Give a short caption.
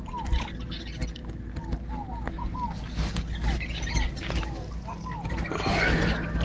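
Birds calling in short, repeated chirps from the trees along the riverbank, over low rumbles at times.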